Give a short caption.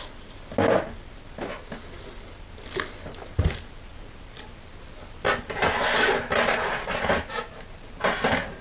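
Small metal Meccano parts clinking and rattling as they are handled and set down. Scattered sharp knocks and a few short jangling rattles.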